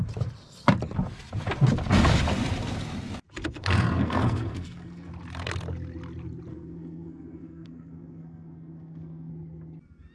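Knocks and rushing, splashy noise around a small boat for the first few seconds, then from about halfway a steady hum of the boat's battery-powered electric outboard motor running.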